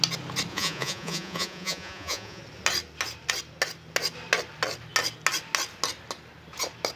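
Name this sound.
spatula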